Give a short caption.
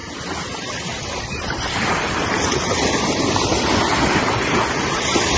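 Small waves breaking and washing up a sandy beach.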